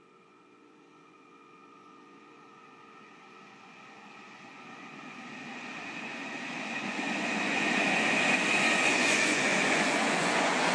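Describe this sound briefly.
An EF510 electric locomotive hauling a container freight train passes through a station at speed.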